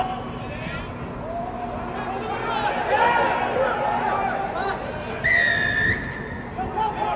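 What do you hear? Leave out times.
Rugby players and spectators shouting and calling across the pitch in short, scattered bursts during open play.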